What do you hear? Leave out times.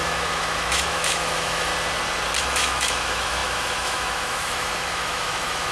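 Tigercat forwarder's diesel engine and hydraulics running steadily with a whine, the low rumble swelling a few times as the crane swings its grapple full of logs.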